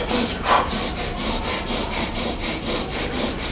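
Rapid, forceful breaths, about three a second, from a bench presser psyching up under a loaded barbell before the lift-off.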